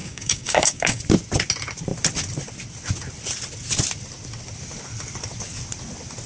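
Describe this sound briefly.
Hand tools working on the engine: scattered metallic clicks and clinks while the EGR valve's Torx screws are undone.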